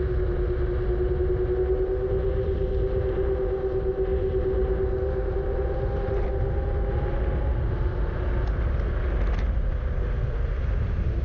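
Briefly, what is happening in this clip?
Kugoo G-Booster electric scooter's hub motors whining in steady tones that slowly rise and fall in pitch with speed, over a continuous wind rumble on the microphone.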